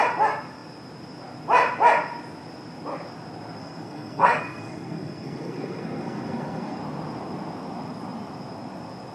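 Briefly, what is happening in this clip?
Dog barking in scattered bouts.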